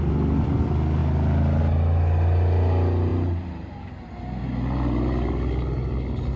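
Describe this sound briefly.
Diesel engine of a long-hood Kenworth semi pulling a dump trailer, accelerating away through several gears, the note climbing and dropping back at each shift and loudest as it passes.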